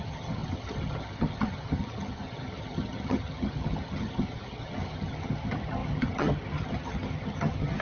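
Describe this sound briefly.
Plastic body panels of a Yamaha Kodiak 700 ATV being worked loose by hand.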